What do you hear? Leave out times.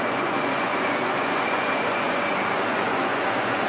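Bombardier R142 subway train rolling slowly into the station.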